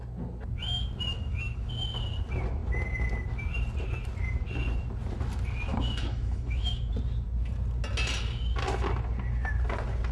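A person whistling a tune, a run of short held notes that step up and down in pitch, followed near the end by a few sharp clicks and knocks.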